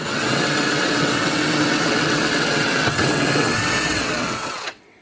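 Cordless drill boring a pilot hole through a plastic mounting plate into a plastic kayak hull: the motor runs steadily at speed, then its pitch falls as it slows and stops about four and a half seconds in.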